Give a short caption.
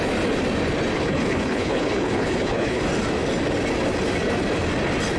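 Freight train of steel coal hopper cars rolling past, a steady loud rumble of wheels on rail with a rhythmic clicking over the rail joints.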